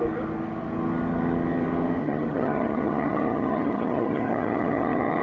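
Engines of radio-controlled scale models of a Heinkel He 111 bomber and two Ju 87 Stuka dive bombers flying overhead in formation: a steady drone of several engine notes overlapping, growing a little louder after about a second.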